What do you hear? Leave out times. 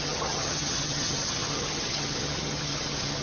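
Pieces of Korean beef sizzling on a small tabletop grill: a steady, soft hiss, with a couple of faint ticks.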